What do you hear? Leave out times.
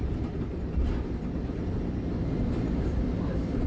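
The diesel engine of a MAN Lion's City Ü city bus idling at a stop: a steady low rumble.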